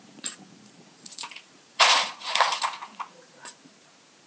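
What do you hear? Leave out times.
Dry ring-shaped cereal rattling and crunching in a small plastic tub as a spoon scoops through it.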